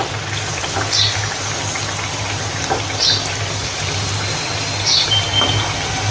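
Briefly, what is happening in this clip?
Potato kachoris deep-frying in hot oil in a wok.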